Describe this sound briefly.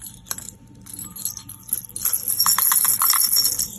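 Wooden busy cube toy being handled: scattered clicks, knocks and small jingling rattles as its panels, spinner and fittings are turned and fiddled with.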